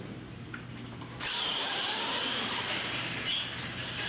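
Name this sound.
RC truck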